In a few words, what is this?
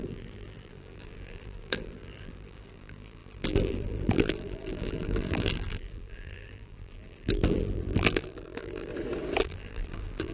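scooter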